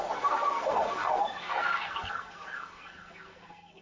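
A flock of birds calling together, a dense jumble of short chirps, loudest over the first two seconds and fading away by about three seconds in.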